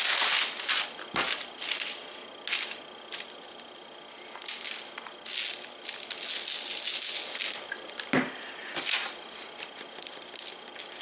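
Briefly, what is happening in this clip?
Hands working seasoning over a whole raw chicken on a sheet of paper: irregular rustling and crinkling of the paper, shakes of dry seasoning from a shaker jar, and a few sharp knocks as the jar and bird are handled.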